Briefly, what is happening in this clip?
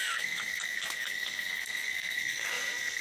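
Steady evening insect chorus of crickets, an even high trill, with scattered clicks and rustling as the camera is handled and set down.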